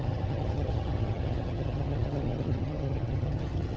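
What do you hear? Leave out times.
Scania bus's diesel engine running with a heavy low rumble.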